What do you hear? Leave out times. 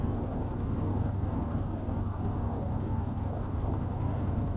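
Heavy truck's diesel engine and road noise heard inside the cab while cruising at steady speed: a loud, even low drone.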